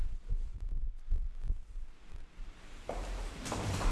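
Microphone handling noise: low, irregular thumps and rumble as a handheld microphone is carried by someone walking.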